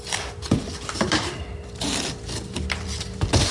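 MDF fibreboard panels being separated and handled on a workbench: a string of sharp knocks and clicks with short scraping and sliding sounds. Near the end, double-sided template tape is peeled off a panel.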